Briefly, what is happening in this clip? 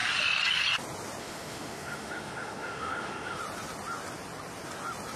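A dense chorus of animal calls.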